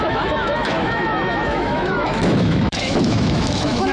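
Crowd voices over a steady din of firework bangs and crackle, with a sudden brief dropout about three seconds in.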